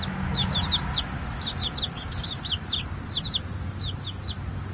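Young chickens peeping: a steady run of short, high, falling peeps, several a second and often in quick pairs, over a low steady rumble.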